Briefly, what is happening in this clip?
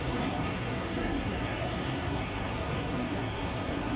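Steady machinery hum with ventilation noise and a constant low tone, the running background of a ship's engine room.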